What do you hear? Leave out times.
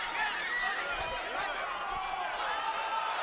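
Arena crowd shouting and calling out during a boxing round, many voices at once, with a few sharp smacks of gloves landing.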